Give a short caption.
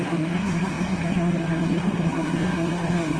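JCB backhoe loader's diesel engine running steadily under load as the backhoe arm digs a trench, with a steady low hum throughout.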